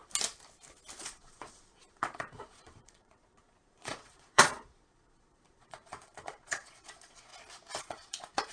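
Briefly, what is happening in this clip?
A box cutter slitting open a sealed trading-card box, with sharp clicks and knocks as the box is handled on a table.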